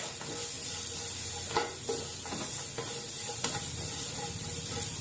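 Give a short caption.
Julienned carrots, chillies, shallots and garlic sizzling in oil in a wok over high heat, stirred with a spatula.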